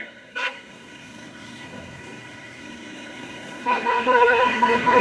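Vehicle horn: a short toot about half a second in, then a long steady honk on the same pitch for nearly two seconds near the end, over a steady background hiss.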